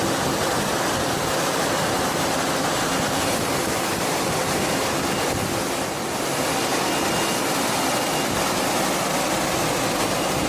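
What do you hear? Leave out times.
Steady machine noise of a glass bottle frosting production line running, with its exhaust fans and chain conveyor.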